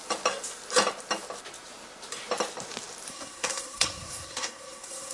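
A wooden spatula stirring dry chocolate chips in a stainless-steel bowl over a pan of water, to melt them. It makes a series of faint, irregular scrapes and clatters.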